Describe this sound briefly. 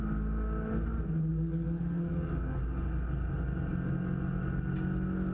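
Super 1600 class race car's engine heard from inside the stripped cabin, running hard under racing load.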